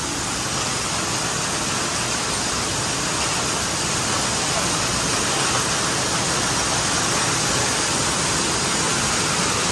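Jute mill processing machinery running with a steady, dense mechanical noise.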